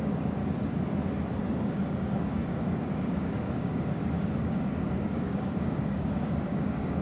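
American Pacemaker geared-head engine lathe running steadily, its headstock gears turning with the carriage and cross slide under power feed in both directions at once.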